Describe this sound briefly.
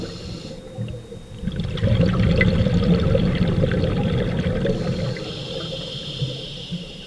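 Scuba diver's breathing heard underwater.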